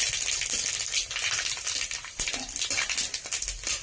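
Whole spices, cardamom among them, sizzling and crackling in hot oil in a pan, with one sharp clink of a metal utensil about two and a half seconds in.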